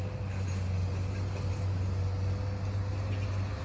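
Double-stack container cars rolling slowly past on the rails: a steady low rumble with a faint steady whine over it.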